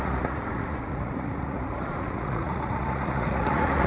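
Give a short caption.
Street traffic of passing motor vehicles.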